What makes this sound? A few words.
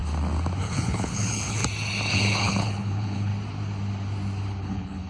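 drone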